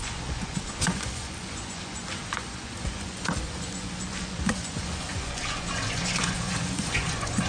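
Hands crumbling a potting-mix root ball, with soil and perlite grains trickling into a plastic tub. Scattered small ticks include two sharp clicks, about half a second in and about three seconds in, over a faint steady low hum.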